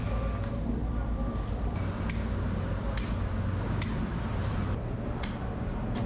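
Sharp knocks about once a second: a mallet striking the spine of a long knife to drive the blade through a tuna's tail and head, over a steady low hum.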